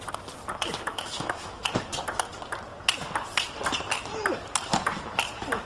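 Table tennis rally: the ball clicking sharply off bats and table in quick, irregular succession.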